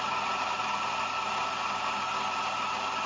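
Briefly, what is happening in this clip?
An RF64W weight-dosing espresso grinder with 64 mm flat burrs, grinding coffee beans into a portafilter.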